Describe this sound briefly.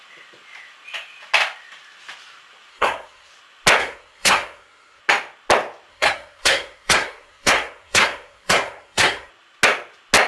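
Sharp clanging strikes, like metal being hit.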